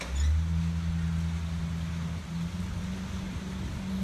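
A short click, then an engine comes in loud and runs with a steady low hum, its pitch stepping up slightly about halfway through.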